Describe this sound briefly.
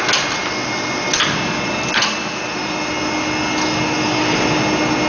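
CNC wire bending machines running.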